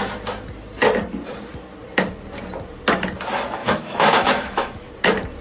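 Small bicycle pump parts, red plastic fittings and bits of metal, dropped one after another into a plastic tray, giving a series of separate clattering knocks about a second apart.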